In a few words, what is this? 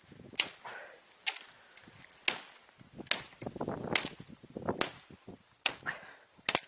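chopping brush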